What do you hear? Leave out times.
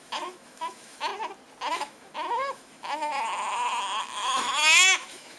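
Newborn babies fussing: a string of short, high cries.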